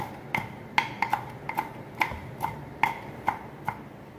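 Kitchen knife mincing wood ear mushrooms on a wooden chopping board: about a dozen sharp knocks of the blade on the board, two to three a second, stopping about three and a half seconds in.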